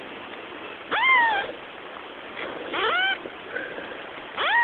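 Tiny young kitten mewing three times, high-pitched cries that each rise and then fall in pitch.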